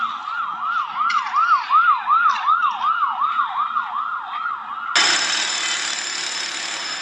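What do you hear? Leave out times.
Emergency vehicle siren on a fast yelp.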